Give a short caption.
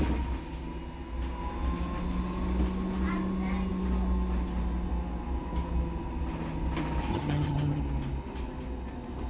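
Cabin sound of a SOR NS 12 battery-electric bus in motion: the electric drive whines steadily, its pitch drifting up and down as the bus speeds up and slows, over a low road rumble.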